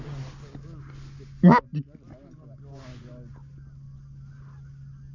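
A single loud, short goose honk about one and a half seconds in, followed by fainter honks around two and a half seconds in.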